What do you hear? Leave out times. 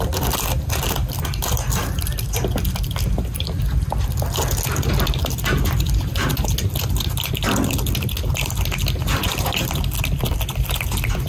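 A skunk biting and gnawing at the shell of a whole egg: faint clicks and crunches of teeth on eggshell.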